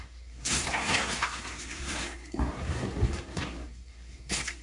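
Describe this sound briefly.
Cardboard Ravensburger jigsaw puzzle pieces being scooped up by hand and dropped into their box, clattering in irregular bursts.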